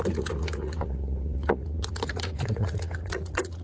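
A freshly caught fish being handled and unhooked in the hand over a wooden boat deck: scattered light knocks, taps and rustles over a steady low rumble.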